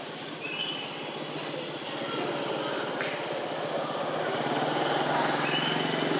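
A small engine running steadily in the background, getting louder about two seconds in, with a few short high chirps over it.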